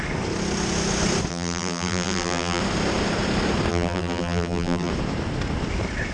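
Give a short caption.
Racing kart engine heard from an onboard camera on the kart, its pitch rising and falling repeatedly as the driver accelerates and lifts through the corners.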